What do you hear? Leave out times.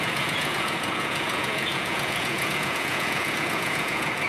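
Black straight-stitch sewing machine running steadily, stitching through layered fabric.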